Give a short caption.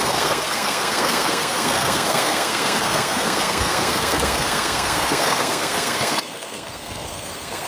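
Muddy water rushing through the breach in a beaver dam as the pond behind it drains, a steady turbulent rush with no let-up.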